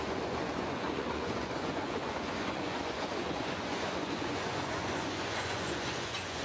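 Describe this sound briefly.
Mixed freight train cars rolling past: a steady, loud rush of steel wheels on rail.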